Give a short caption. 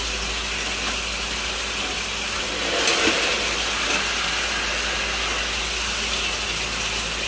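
A steady hum with a low rumble underneath, with leaf-wrapped rice dumplings being handled and tied with string.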